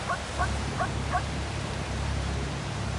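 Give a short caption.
Ocean surf washing steadily, with wind rumbling on the microphone.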